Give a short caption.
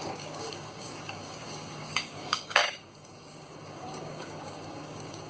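Knife and metal tongs clicking against a ceramic plate now and then while a roasted leg of lamb is carved, over a steady sizzle from a pan of sauce simmering on the hob.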